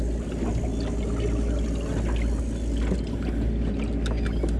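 Sportfishing boat's engine running with a steady low drone, and a few light clicks near the end.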